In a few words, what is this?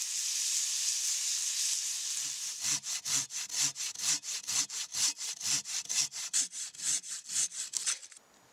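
hand saw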